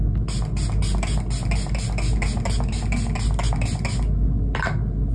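Pump spray bottle misting the face with many quick sprays, about five a second for nearly four seconds, then one short sound near the end.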